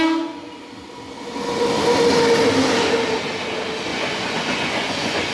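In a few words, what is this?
passenger train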